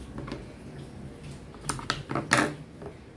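Handling noise from hands working a small piece of fabric and stuffing on a tabletop: scattered light clicks and rustles, with a quick run of louder taps a little past halfway.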